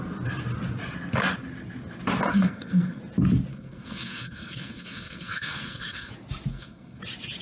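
Cotton kitchen towel rustling and rubbing as it is spread and smoothed over dough balls by hand, with a few sharp knocks in the first half and a longer soft rustle near the middle.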